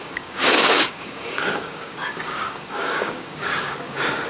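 A single sharp, noisy burst of breath lasting about half a second, about a second in, followed by faint, soft breathy sounds roughly every half second.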